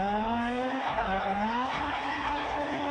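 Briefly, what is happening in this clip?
Race car drifting, its engine revving up and down with the throttle while the rear tyres squeal and smoke.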